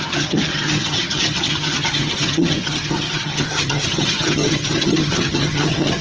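Soaked yellow split lentils being crushed by hand on a flat stone grinding slab (ammi) under a stone roller: an irregular gritty scraping and crunching with small clicks, a sharper click about two seconds in. The lentils are being ground coarsely for vada batter.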